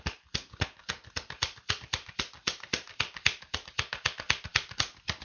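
A tarot deck being shuffled by hand: a quick, irregular run of crisp card clicks, about six or seven a second.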